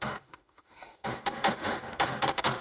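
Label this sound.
hand tools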